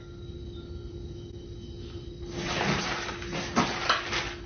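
Plastic packaging being handled and torn open by hand: quiet at first, then crinkling and rustling from about halfway in, with a few sharp crackles near the end.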